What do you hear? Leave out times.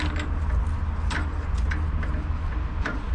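Scattered metal clicks and rattles from handling the chuck and drill bit of a Ryobi drill press, over a steady low hum.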